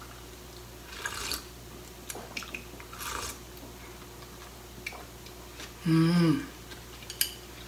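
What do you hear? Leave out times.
Miso soup being sipped from a bowl: soft slurps.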